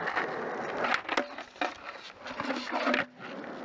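Skateboard wheels rolling on concrete with a steady grinding noise. Several sharp clacks of the board cut through it, two about a second in, another shortly after and a few more near the end.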